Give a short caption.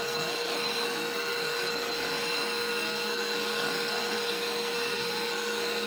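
LowRider CNC v3 cutting MDF with a trim router running a single-flute upcut bit at its lowest dial speed: a steady whine over a hiss of cutting noise.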